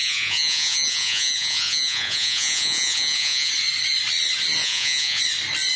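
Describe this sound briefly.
A flock of caged parrots, including sun conures, chattering, chirping and squawking together in an aviary, a dense, continuous, high-pitched din.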